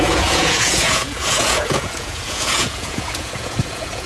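A wooden peel being handled on a wooden table: a knock at the start, then a few short scraping, sliding sounds of wood on floured wood over the next two seconds, after which it goes quieter.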